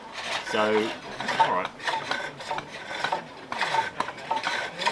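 A hook tool cutting a wooden bowl on a pole lathe: scraping and shaving that comes in repeated strokes as the treadle turns the work back and forth.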